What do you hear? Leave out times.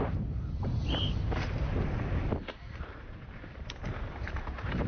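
Downhill mountain bike ridden fast down a dirt track, heard from a helmet camera: heavy wind buffeting on the microphone over the rattle and rumble of the bike on rough ground.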